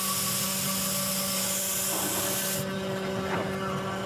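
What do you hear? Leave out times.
CNC router spindle running with a steady hum while its bit cuts a rotating block of foam on the 4-axis rotary device.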